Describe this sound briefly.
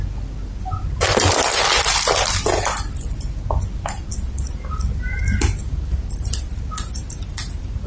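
Plastic crinkling in four short bursts, with scattered light clicks and taps in between.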